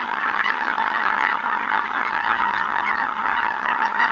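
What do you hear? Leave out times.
Large flock of Ross's geese, mixed with other geese, calling continuously: a dense chorus of many overlapping short calls with no break.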